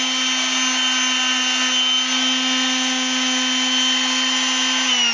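Electric orbital sheet sander running steadily against the edge of a wooden board, a constant motor hum with a sanding hiss. Near the end the motor winds down, its pitch falling as it is switched off.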